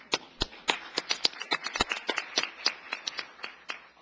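Audience applauding, many separate hand claps that thin out and fade toward the end.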